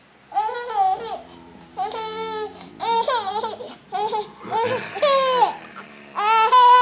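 Baby laughing in a string of high-pitched squeals, about six in a row, each rising and falling in pitch.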